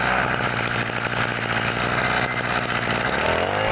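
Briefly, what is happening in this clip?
Maruyama 26 two-stroke brush cutter engine idling.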